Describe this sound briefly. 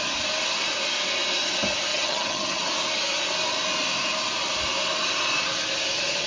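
A Zipper carpet agitator scrubbing a carpet, its brush motor running with a steady whir throughout, with a few faint low bumps.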